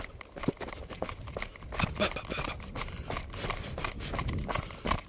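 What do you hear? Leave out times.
Mountain bike clattering down a rocky dirt trail: tyres crunching over loose stones, with frequent irregular knocks and rattles from the bike over the bumps.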